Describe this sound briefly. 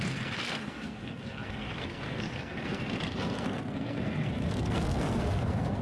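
Four-man bobsled running down the ice track, its runners making a continuous rumble that swells and fades several times as the sled passes by.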